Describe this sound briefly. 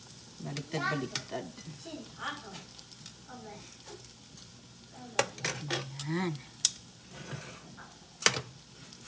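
Lumpia frying in shallow oil in a stainless steel skillet, sizzling, while metal tongs click and scrape against the pan as the rolls are turned over, with sharp clicks scattered throughout.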